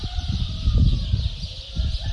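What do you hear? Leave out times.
Small birds chirping and calling in a morning chorus over a steady high hiss.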